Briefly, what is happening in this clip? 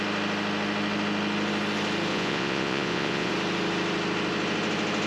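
Wood-Mizer LT70 bandsaw mill's engine running steadily as the blade saws along a hard maple log.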